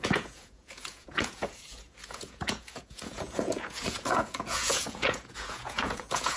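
Pages of a large, heavy art album being turned by hand: a series of paper swishes and sharp flaps as the stiff, glossy leaves fall over, about one a second.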